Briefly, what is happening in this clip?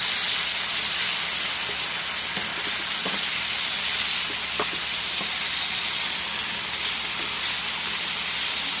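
Chicken pieces sizzling as they fry in hot oil in a pan: a steady hiss with scattered small pops.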